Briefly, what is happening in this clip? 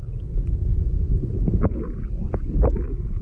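Muffled underwater sound picked up by a submerged camera in river water: a steady low rumble.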